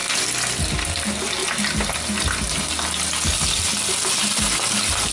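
White fish fillets frying skin side down in hot olive oil in a frying pan: a steady sizzle with many small crackling pops of spitting oil.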